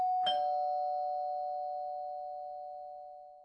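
Two-note 'ding-dong' doorbell-style chime: two struck notes about half a second apart, the second lower, both ringing on together and fading away over about three seconds.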